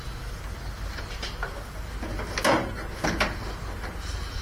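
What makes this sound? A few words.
hand tools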